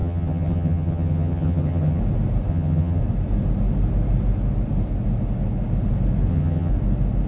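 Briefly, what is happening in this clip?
Steady low rumble of a vehicle driving at highway speed, heard from inside the cab: engine, tyre and wind noise mixed together, with a faint low hum underneath.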